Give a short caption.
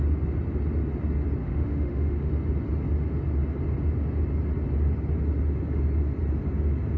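Airbus A320 in flight heard from inside the passenger cabin: a steady low rumble of jet engine and airflow noise with a faint high whine.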